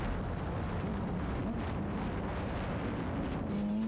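Sport bike engine running hard under acceleration, its note growing louder and a little higher near the end, with heavy wind rushing over the helmet-camera microphone.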